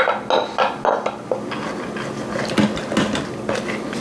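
Dry split peas tipped from a glass bowl into an Instant Pot's stainless steel inner pot: a string of sharp clinks and knocks of glass on metal, several close together in the first second and a half, then two more about three seconds in.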